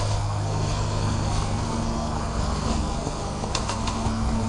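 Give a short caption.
Motorboat engine idling steadily with a low hum, with a few sharp knocks and clicks from the canopy frame and fittings being handled on board.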